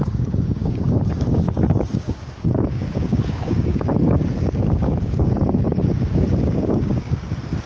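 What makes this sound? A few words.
wind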